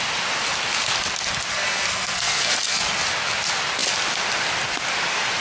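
Steady rushing of water from the flooded brook, with scattered snaps and crackles of twigs and bark in the leaf litter, the sharpest about three and a half seconds in.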